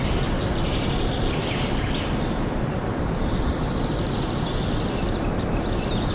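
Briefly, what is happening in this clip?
Steady outdoor nature ambience.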